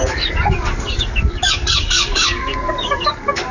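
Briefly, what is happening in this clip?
Chickens clucking.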